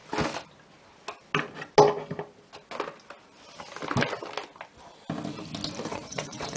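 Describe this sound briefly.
Kitchen tap running into a stainless-steel sink while raw beef chunks are rinsed by hand.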